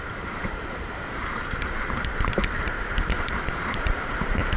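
Surf washing over rocks as a steady hiss, with wind on the microphone. From about two seconds in, irregular sharp clicks come through while a spinning reel is cranked.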